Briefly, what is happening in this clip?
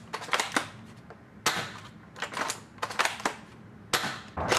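Airsoft replica guns firing one after another, a series of different guns including a bolt-action sniper rifle and pistols. Sharp single shots with short gaps.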